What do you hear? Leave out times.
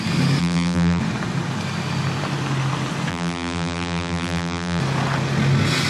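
Ford Super Duty dually's Power Stroke diesel V8 running.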